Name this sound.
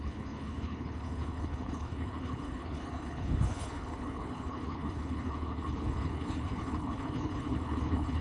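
fire engine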